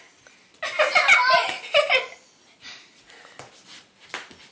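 Children laughing loudly for about a second and a half, then a few light knocks and taps.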